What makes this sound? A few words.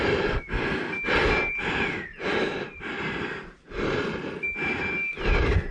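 breathing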